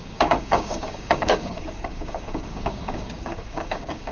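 A few light clicks and taps of a Phillips screwdriver and hands on the plastic case of an Epson XP-55 inkjet printer as a case screw is undone, about five in the first second and a half, then only faint handling noise.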